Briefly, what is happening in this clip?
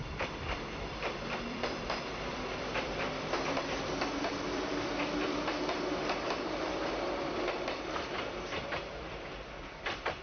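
Cream-and-green electric multiple-unit train passing and pulling away, its wheels clicking over the rail joints over a steady rumble, with a faint whine rising slowly in pitch as it gathers speed.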